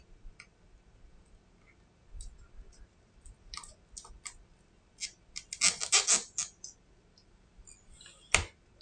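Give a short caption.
Small clicks, ticks and scrapes of a hand tool working at the lower edge of an opened iPhone 7's battery.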